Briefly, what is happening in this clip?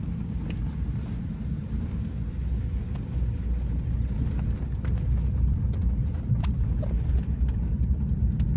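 Inside a car driving over a rough, unpaved road: steady low engine and tyre rumble, with scattered short knocks and rattles from the bumps.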